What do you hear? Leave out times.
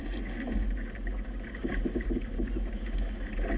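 Wind buffeting the GoPro's microphone as a boat rocks in choppy river water, with water slapping and splashing against the hull throughout.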